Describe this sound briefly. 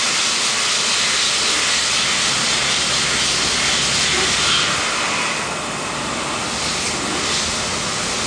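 Shopping-basket washing machine running: a steady machine hum under a hiss of spraying water.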